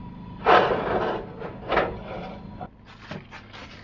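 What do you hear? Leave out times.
Clicks and clatter from handling a two-burner propane camp stove.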